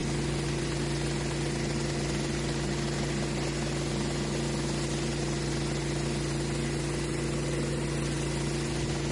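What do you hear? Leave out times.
Pressure washer engine running at a steady pitch while a rotary surface cleaner sprays the rubber wet pour surface, with the hiss of its water jets under the drone.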